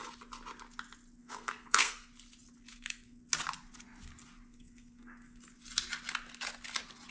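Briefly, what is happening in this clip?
Irregular crinkling and rustling with scattered light clicks, from gloved hands handling parts and wrappings during motorcycle throttle-body reassembly. A faint steady hum runs underneath.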